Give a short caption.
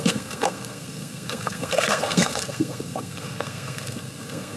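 Scattered knocks and clicks of handling on a fiberglass boat deck.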